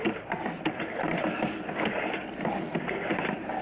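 Drain-inspection camera push rod being fed along a sewer, its reel and cable making irregular clicks and knocks.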